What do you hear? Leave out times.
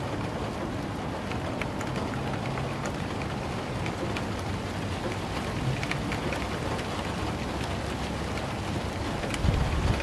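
Steady rain falling.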